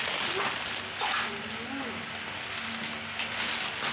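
A plastic courier pouch being torn open by hand, with three short rips in the first second and a half and lighter crinkling after.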